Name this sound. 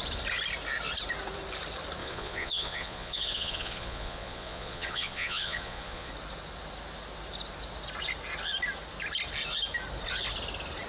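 animal calls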